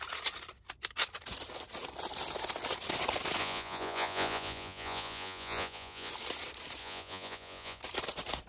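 Clear plastic bag crinkling and rustling as hands unwrap a stack of plastic-roadbed O-scale track sections, in an irregular run of small crackles.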